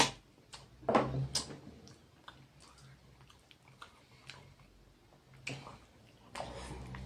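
Close-miked eating sounds: wet lip smacks and mouth clicks as a cooked chicken bone is sucked, then soft chewing of a stuffed cabbage roll. A low steady hum sets in near the end.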